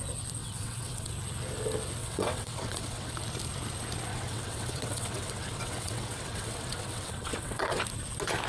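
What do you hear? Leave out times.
Spatula scraping and knocking against a wok as crabs in sauce are stirred.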